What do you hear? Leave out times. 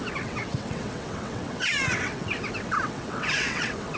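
A flock of jackdaws calling.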